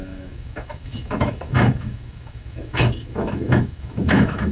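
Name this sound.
wrench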